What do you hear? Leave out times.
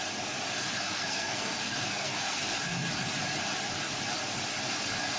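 PET bottle flake hydro extractor (dewatering dryer) running steadily: a loud, even mechanical whir and hiss, with a few brief low thumps.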